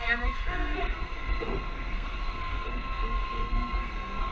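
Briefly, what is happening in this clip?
Zipline trolley pulleys rolling along the steel cable as a rider goes down the line: a whine that rises in pitch as the rider picks up speed, holds for a while.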